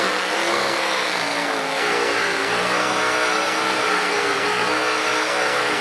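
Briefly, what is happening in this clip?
Toyan FS-V800 nitro-fuelled V8 model engine running at speed as it drives the drill chuck.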